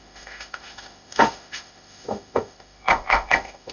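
Tarot deck being shuffled by hand: scattered light clicks of cards, then three sharp taps close together near the end.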